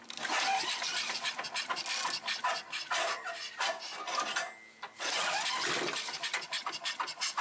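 Tecumseh 5.5 HP OHV small engine being cranked with its recoil pull-starter, pulled over and over without firing, with a brief pause about four and a half seconds in. It doesn't catch because the ignition switch is still off.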